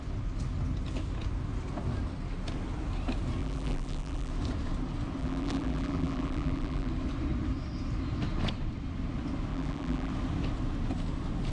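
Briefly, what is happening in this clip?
Steady low rumble of vehicle traffic, with a few faint clicks.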